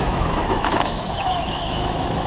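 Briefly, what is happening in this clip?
Go-kart engine heard on board, its pitch climbing steadily along the straights and falling away into the corners, over and over. A few brief high-pitched squeals come through along the way.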